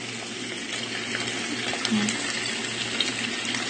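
Steady, even rush of water with a faint low hum beneath it.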